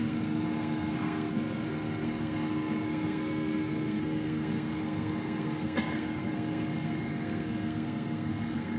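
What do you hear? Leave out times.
Boeing 737 jet engines at takeoff power, heard inside the cabin from a window seat by the wing: a loud rushing noise with steady whining engine tones.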